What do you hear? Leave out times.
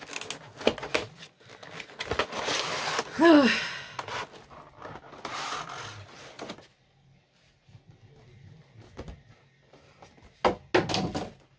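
Cardboard box and clear plastic wrapping of a new cat-shaped mirror being opened by hand: irregular crinkling, tearing and rustling of plastic, with scattered knocks and scrapes of packaging and plastic.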